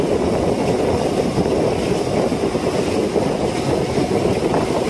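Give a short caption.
Boat engine running steadily at sea.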